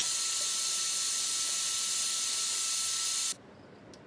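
Fog coolant spray nozzle hissing steadily as it sprays a mist of jet oil, with a faint thin whistle in it. The hiss cuts off suddenly about three and a half seconds in.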